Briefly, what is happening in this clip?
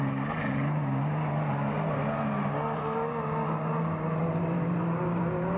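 GAZ-51 autocross race trucks' engines running hard as they race through a dirt turn, the pitch wavering up and down.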